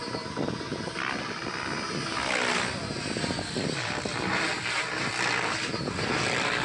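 Radio-controlled model helicopter whirring as it flies aerobatics, its rotor blades swishing through the manoeuvres; about two seconds in, a loud whoosh with a falling pitch.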